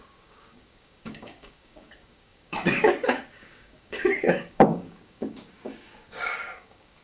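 A man coughing and spluttering in harsh bouts, about two and a half seconds in and again a second and a half later, after swallowing a vodka-heavy screwdriver, with a sharp knock just after and a smaller cough near the end.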